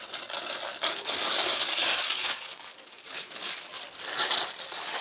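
Plastic roasting sleeve crinkling and rustling as it is cut open with scissors and pulled back from the baked chicken and vegetables. The crinkling is loudest about two seconds in.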